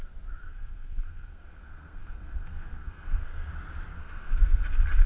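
Wind buffeting the microphone of a rider-mounted camera, with the rumble and rattle of a bike running fast over a rough dirt forest trail, loudest about four and a half seconds in as it drops over a bank.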